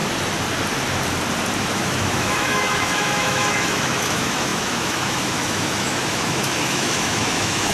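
Steady rain falling on the street and rooftops, an even hiss with no break.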